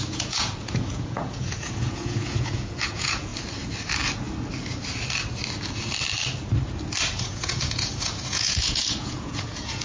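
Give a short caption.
A small knife cutting and scraping the hard core and seeds out of a raw, peeled quince half, in short, crisp strokes at irregular intervals.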